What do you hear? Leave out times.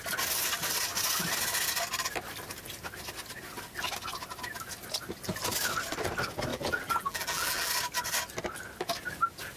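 Water splashing and sloshing in a plastic washing-up bowl as rubber-gloved hands scrub the plastic parts of a bird feeder. Bursts of scrubbing noise come and go, with short high squeaks here and there.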